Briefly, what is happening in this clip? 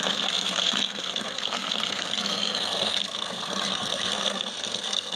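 Dark stout wort pouring in a steady stream into a foaming plastic bucket, a continuous splashing hiss.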